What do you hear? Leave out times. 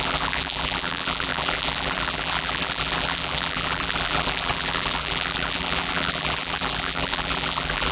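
Steady rain falling on wet paving stones and into shallow puddles: an even hiss with many small, sharp drop impacts through it.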